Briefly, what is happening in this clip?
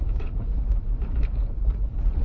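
Toyota Prado 120's V6 running low as the 4WD crawls over a rough, technical off-road track: a steady low rumble with scattered knocks and rattles throughout.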